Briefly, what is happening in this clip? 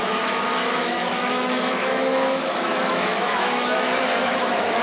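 Several winged midget race car engines running hard on track, their pitches shifting slightly as the cars circulate.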